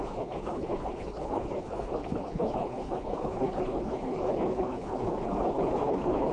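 A passing train's steady rumble and rushing noise, cutting off abruptly near the end.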